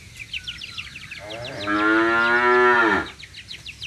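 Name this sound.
animal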